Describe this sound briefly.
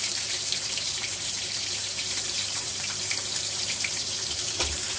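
Whole yellow croaker frying slowly in oil in a stainless steel wok: a steady crackling sizzle.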